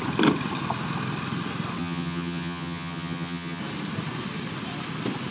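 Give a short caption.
A motor vehicle running past on the road.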